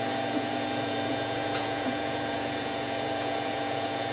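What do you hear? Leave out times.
Cocoon Create (a rebadged Wanhao Duplicator i3) desktop 3D printer running a print: a steady mechanical whine of several tones at once, from its stepper motors and cooling fans, with the tones shifting slightly now and then as the head changes moves.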